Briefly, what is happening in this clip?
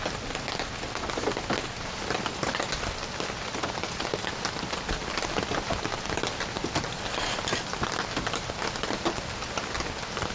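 Steady rain falling, with many separate drops tapping sharply on a surface.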